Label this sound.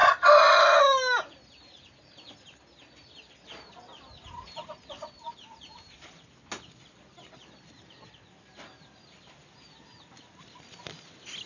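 rooster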